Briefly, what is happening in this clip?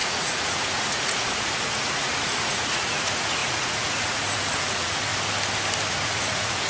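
Steady rain falling, an even hiss with a few sharp drop ticks.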